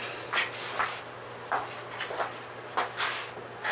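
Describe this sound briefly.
Handling noises: scattered light clicks and knocks while the grow-closet lights are switched back on.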